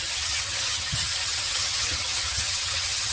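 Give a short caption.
Leftover Chinese noodles frying and sizzling steadily in a hot Ninja NeverStick non-stick fry pan, with a few light clicks as they are stirred.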